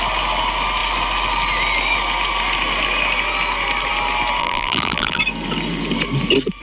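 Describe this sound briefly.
The sound of a pie-eating challenge video being played back starts suddenly, loud and dense.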